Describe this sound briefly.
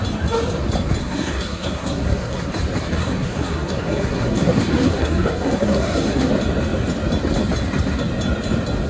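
Freight train's tank cars and covered hoppers rolling past: steel wheels on the rails make a steady, loud rumble with a clickety-clack.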